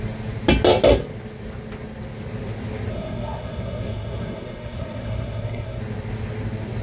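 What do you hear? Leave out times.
Cookware clatter on a kitchen stove and counter.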